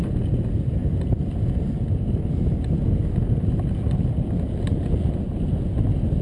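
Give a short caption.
Wind buffeting the microphone of a keel-mounted camera on a hang glider in flight.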